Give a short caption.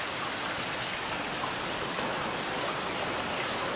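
Omnisphere 2 patch 'Gotham Rains' playing a steady, dense rain texture built from field-recorded night rain, layered with a noise oscillator.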